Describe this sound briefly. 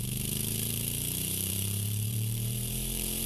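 Honda Africa Twin's parallel-twin engine running loud through a MIVV Speed Edge slip-on exhaust on a chassis dyno.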